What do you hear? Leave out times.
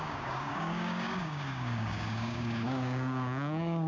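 Volvo rally cars driven hard on a gravel stage, engines revving up and down through the gears.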